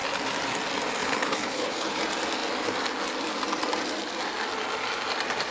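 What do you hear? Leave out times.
HO scale model train running on track.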